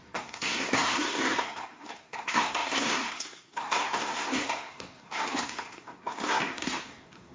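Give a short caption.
Cowboy boots stomping on and grinding a model train house: repeated crunching, cracking and clattering of breaking thin wood and plastic pieces on a cloth-covered wooden floor, in bouts with short pauses between them.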